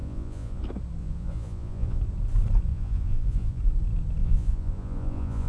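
Car engine and road rumble heard from inside the cabin while driving and turning on a snowy sandy track, the engine rising in pitch as it accelerates just after the start and again near the end. A single sharp click about a second in.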